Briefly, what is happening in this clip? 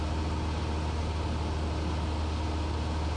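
Cessna light aircraft's engine running steadily: a loud, even drone with a strong low hum that does not change.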